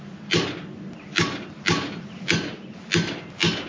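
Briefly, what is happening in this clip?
Hammer striking a hand impact driver on a seized wheel lug nut.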